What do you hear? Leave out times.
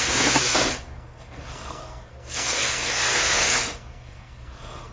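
A person blowing hard by mouth onto wet acrylic pour paint, pushing it across the canvas.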